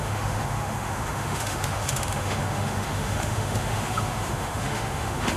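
Water running and trickling through the GOLDROP gold separator's trap and drop tube, over a steady low hum from the 12-volt bilge pump that supplies the flow.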